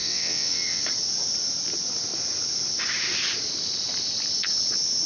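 Insects chirring in a steady, high-pitched drone, with a brief scratchy sound about two and a half seconds in and a few faint clicks.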